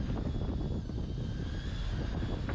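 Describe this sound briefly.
Fishing boat's engine running steadily.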